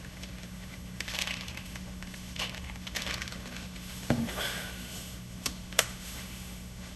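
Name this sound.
hum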